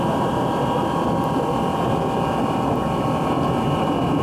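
Steady rumble and hiss in the cab of a working steam locomotive, even throughout with no single sound standing out.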